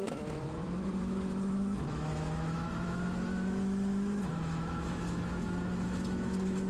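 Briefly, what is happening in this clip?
Mitsubishi Mirage AP4 rally car engine under hard driving.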